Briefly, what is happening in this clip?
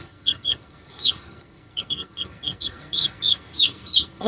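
Small Aseel chicks peeping in a hand: many short, high chirps in quick succession.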